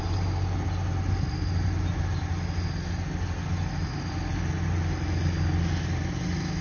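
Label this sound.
engine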